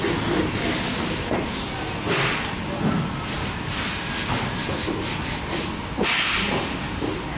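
Two short swishing rubs about four seconds apart, the second louder, from something rubbed against a wall surface, with faint shuffling in between.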